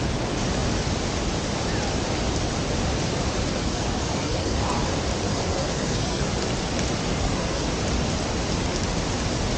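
Tegenungan waterfall's steady rushing: an even, unbroken wash of falling water.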